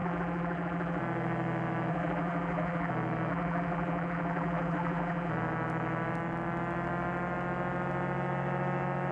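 Light aircraft's piston engine and propeller droning steadily in flight, mixed with wind rush. The pitch drops slightly right at the start, then holds.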